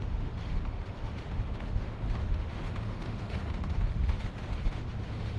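City street ambience heard on foot: a steady wash of background noise over a low, wavering rumble.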